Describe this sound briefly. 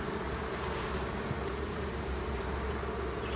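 Honeybees buzzing steadily in a mass around a brood frame lifted out of an open hive.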